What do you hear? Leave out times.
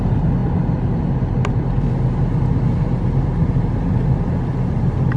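Steady road noise of a car driving, heard from inside the cabin with the windows closed: a low hum of engine and tyres.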